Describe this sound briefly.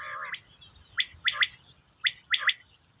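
Common quail calling.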